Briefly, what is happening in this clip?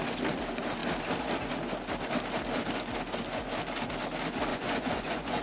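Lump charcoal pouring from a bag into a metal grill: a continuous dense clatter of many small pieces tumbling onto each other and the grill.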